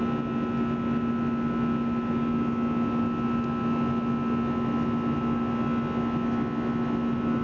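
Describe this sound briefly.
Airbus A320-214 in the climb, heard from a cabin seat over the wing: its CFM56-5B turbofan engines and the rush of air make a steady, loud drone with a few steady humming tones in it, unchanging throughout.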